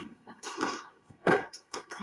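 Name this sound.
cough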